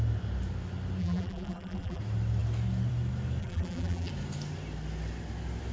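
A motor vehicle's engine running with a low rumble, its pitch drifting up and down.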